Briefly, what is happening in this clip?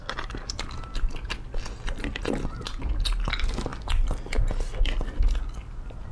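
Close-miked eating of sea snails in chili oil: chewing, biting and sucking of the snail meat, with many small sharp clicks and smacks throughout.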